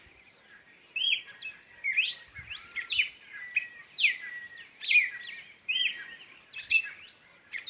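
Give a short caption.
Night chorus of animal calls.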